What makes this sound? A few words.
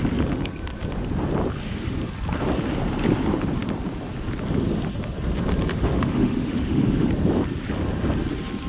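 wind noise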